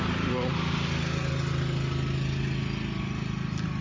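A motor engine running steadily nearby, loud enough to cut off the talk; its note holds level and eases off slightly toward the end.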